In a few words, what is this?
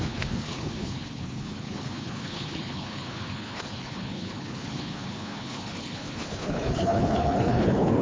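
golf club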